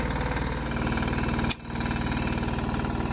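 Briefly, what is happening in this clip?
Star JRB0710 self-propelled baler's engine running steadily.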